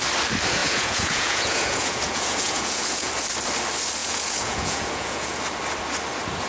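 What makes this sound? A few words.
outdoor ambience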